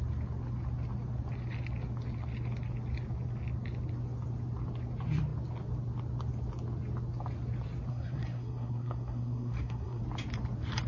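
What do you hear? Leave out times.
Rabbits chewing and crunching feed from a bowl.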